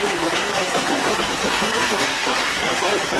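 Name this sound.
steam train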